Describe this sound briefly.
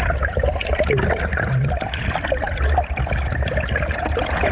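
Stream water heard underwater through a submerged camera: a steady, muffled rushing and gurgling over a deep rumble.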